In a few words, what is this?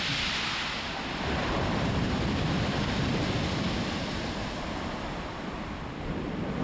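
ocean waves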